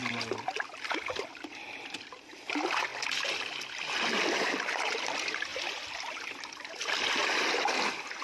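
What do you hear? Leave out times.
Shallow muddy water splashing and sloshing, with wet grass rustling, as gloved hands and a plastic basket work through mud.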